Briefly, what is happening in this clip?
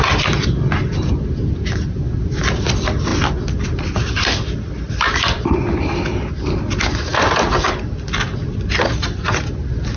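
Cardstock pages of a disc-bound paper recipe book being flipped and handled: scattered short paper rustles and flicks over a low steady background hum.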